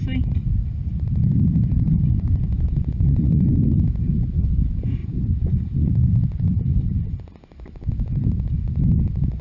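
Wind rumbling on the microphone of a horse rider's camera, swelling and easing in uneven gusts, dropping away for a moment near the end.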